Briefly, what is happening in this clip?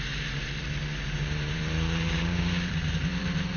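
Vehicle engine running steadily while driving, with wind and road noise rushing over the microphone.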